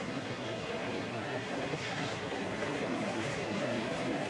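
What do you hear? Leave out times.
Double-stack intermodal container cars rolling by on steel wheels: a loud, steady rumble and clatter of wheels on the rails that does not let up.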